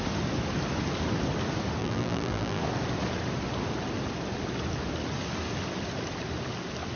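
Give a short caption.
Ocean surf washing and breaking against rocky shore in a continuous rushing wash.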